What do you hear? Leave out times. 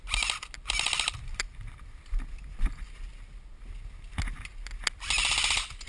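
Airsoft electric gun firing short full-auto bursts, each a rapid buzz of shots.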